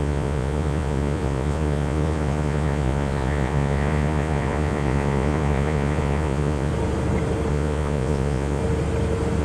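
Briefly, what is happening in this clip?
Outdoor ambience: a steady low engine-like rumble, like road traffic.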